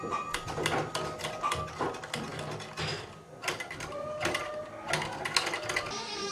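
Metal tubes hung on a homemade wooden drum instrument being struck and jostled, giving irregular clinks and clatter with short ringing tones.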